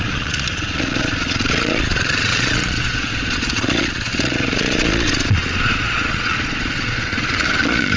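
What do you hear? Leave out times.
Dirt bike engine running at an easy pace on a motocross lap, heard from a helmet-mounted camera.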